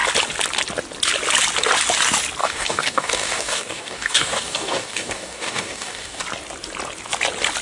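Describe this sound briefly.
Hands digging and groping through soft wet mud and shallow muddy water, giving irregular squelches and sloshes with no steady rhythm.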